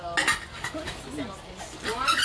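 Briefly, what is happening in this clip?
Voices talking in the background.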